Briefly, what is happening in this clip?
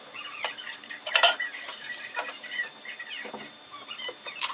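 Cordless drill-driver running in three short bursts while driving screws at a cabinet door's hinges.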